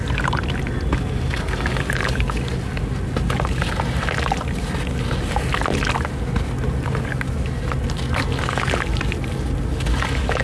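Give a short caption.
Hands sloshing and splashing in a basin of water while crumbling and dipping soaked chunks of sand-cement, with irregular sharp splashes and drips as wet crumbs fall back in.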